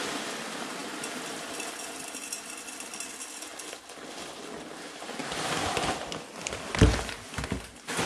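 Small horticultural lava rock poured from a plastic bag into a plastic plant pot: a steady trickle of grit for the first four seconds or so. Then the plastic bag rustles as it is handled, with a sharp thump about seven seconds in.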